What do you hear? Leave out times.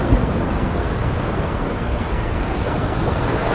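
Ocean surf.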